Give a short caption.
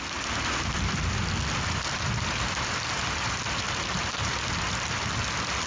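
Rain falling onto waterlogged grass and puddles.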